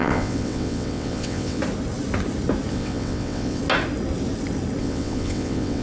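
Chunks of raw lamb dropped by hand into a pot of water, each landing with a short, sharp splash. Two come right at the start and the loudest about three and a half seconds in, with a few faint knocks in between.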